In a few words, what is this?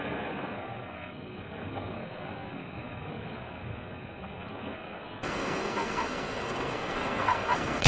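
water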